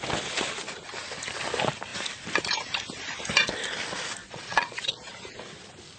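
Close-miked crackling and clicking of food being handled against a ceramic plate, with a few louder sharp clicks. The sound cuts off suddenly near the end.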